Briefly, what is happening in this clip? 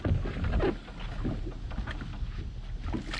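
Knocks and thumps on a bass boat's deck.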